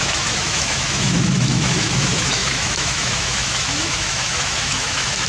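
Light rain falling as a steady hiss, with a brief low rumble about a second in.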